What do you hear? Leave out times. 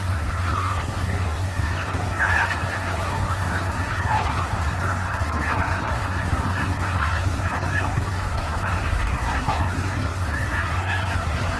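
A flock of greater white-fronted geese calling continuously, many short, high calls overlapping, over a steady low hum.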